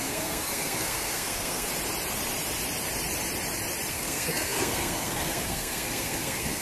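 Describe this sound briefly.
Sea surf breaking and washing against the rocks of a breakwater: a steady rushing noise.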